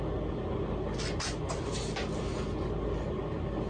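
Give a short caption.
Emerson Maui Bay ceiling fan running on high: a quiet, steady motor hum with air noise.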